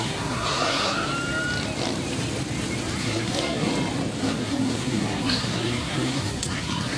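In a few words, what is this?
siren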